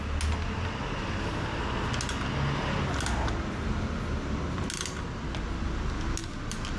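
Socket wrench clicking and clinking against metal as it is worked on the oil filter: about six separate sharp clicks, one a little longer and scraping near the middle, over a steady low hum.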